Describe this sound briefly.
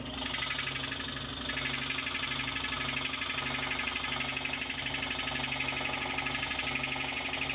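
Jet scroll saw running, its reciprocating blade cutting through a wooden board along a marked line.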